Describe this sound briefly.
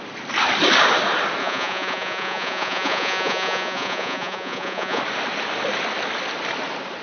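Ocean surf washing onto a beach, rising and falling.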